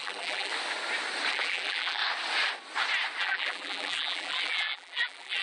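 Skis hissing steadily over packed, groomed snow while skiing downhill, with distant high-pitched voices calling from about one and a half seconds in.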